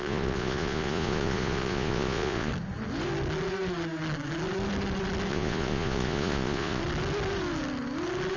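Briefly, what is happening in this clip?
Four Cobra 1960kv brushless motors spinning DAL propellers on a Bolt 250 FPV quadcopter in flight: a steady loud whine over a rush of noise, wobbling in pitch with throttle.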